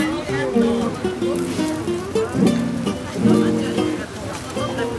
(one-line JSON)
{"title": "Lisbon, Largo Portas do Sol, an observation deck - man playing guitar", "date": "2013-09-26 14:58:00", "description": "a man playing guitar on an observation deck among tourists. another man blatantly trying to sell cheep bracelets and lavalieres. gusts of wind.", "latitude": "38.71", "longitude": "-9.13", "altitude": "44", "timezone": "Europe/Lisbon"}